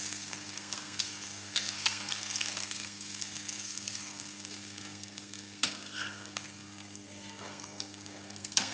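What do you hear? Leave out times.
Egg and bread sizzling in ghee in a frying pan.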